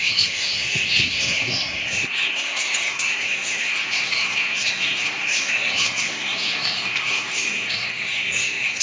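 A flock of budgerigars chattering continuously, a dense mass of overlapping chirps and warbles from many birds at once.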